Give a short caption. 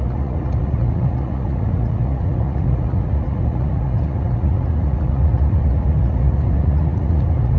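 Low, steady rumble of a moving car heard from inside the cabin.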